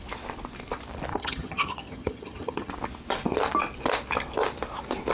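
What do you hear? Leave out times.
A man eating a sweet and spicy garlic chicken wing, picked up close by a clip-on mic.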